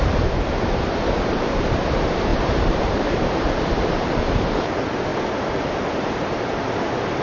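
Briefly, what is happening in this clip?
Steady rush of a mountain river's flowing water.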